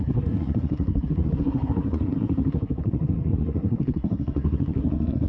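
Suzuki DR-Z400SM's single-cylinder four-stroke engine running steadily at low revs through an aftermarket MRD exhaust, an even rapid pulsing, with one light click about one and a half seconds in.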